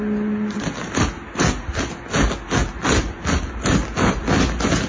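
A cat's meow trailing off in a held tone, ending about a second in. Then comes a run of short, noisy rasping sounds, about three a second.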